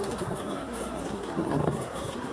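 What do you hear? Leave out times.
Cabin sound of a New Flyer XN40 compressed-natural-gas city bus under way, heard from the rear seats.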